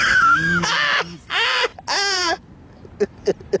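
A person's high, wavering vocal sound held for about a second, then two short whining cries that bend in pitch. In the last second comes rhythmic laughter, about four pulses a second.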